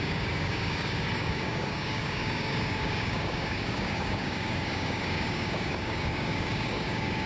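A machine engine running steadily and loudly, with a low rumble and a constant whine above it.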